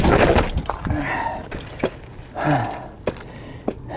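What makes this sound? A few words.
breathing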